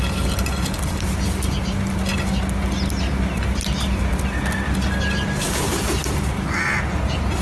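House crows feeding at a clay dish of grain: faint beak pecks and wing flaps, with a few sharp clicks, the loudest about three and a half seconds in, and a couple of faint short bird calls, over a low steady hum.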